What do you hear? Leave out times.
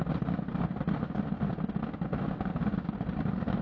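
Thousands of firework rockets and aerial bombs going off without pause in the Descarga, heard from far off as one unbroken rolling rumble with fine crackle running through it.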